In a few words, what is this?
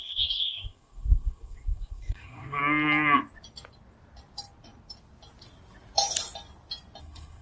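animals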